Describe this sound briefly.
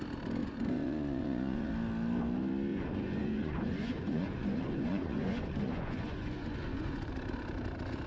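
Motocross dirt bike engines accelerating hard over a dirt track, the engine pitch climbing and dropping again and again with throttle and gear changes.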